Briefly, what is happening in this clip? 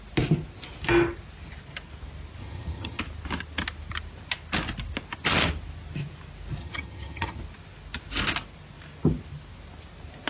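Parts of a takedown knife being handled and fitted together: the cupronickel guard and fittings sliding on the steel tang, with scattered clicks, clinks and scrapes of metal on metal.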